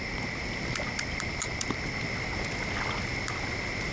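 Combination safe dial being turned: a quick run of five sharp clicks, about five a second, then a single click later on. Under the clicks is a faint, steady, high-pitched hum.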